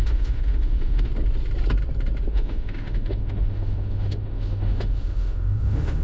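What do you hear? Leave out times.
Steady low rumble of a 4x4 truck driving slowly along a rough, snowy trail, heard from inside the cab.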